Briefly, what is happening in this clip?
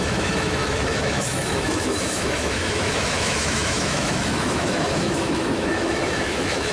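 Coal train's hopper cars rolling past close by: a steady noise of steel wheels running on the rails.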